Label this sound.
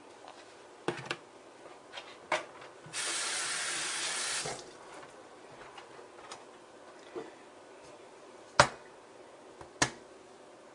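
water tap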